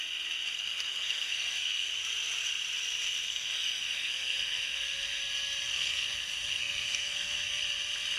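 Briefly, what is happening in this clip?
Zipline trolley pulley running along the steel cable with a loud, steady whirring hiss.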